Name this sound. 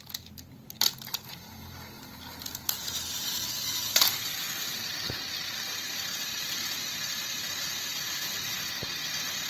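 toy train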